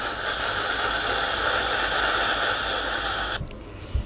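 A recording of rain played back from a WAV file: an even hiss of rainfall that cuts off suddenly near the end.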